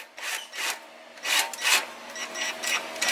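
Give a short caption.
Socket wrench on a long extension working the nut of an exhaust muffler clamp.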